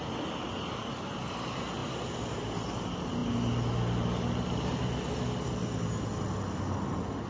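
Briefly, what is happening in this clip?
Road traffic passing close by: a steady rush of cars with engine hum.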